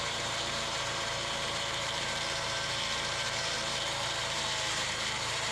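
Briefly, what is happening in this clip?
Scag Tiger Cat zero-turn mower running steadily with its deck blades grinding a stump, spraying wood debris.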